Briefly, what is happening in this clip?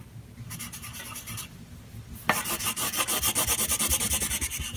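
Water-soluble crayon scratching across paper in rapid back-and-forth colouring strokes.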